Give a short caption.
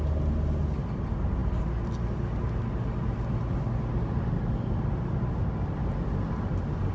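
Car driving on city streets: a steady low road-and-engine rumble.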